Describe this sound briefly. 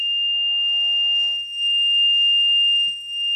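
Fire truck cab's warning buzzer sounding one steady, high-pitched tone without a break, with a few faint clicks and knocks from the controls underneath.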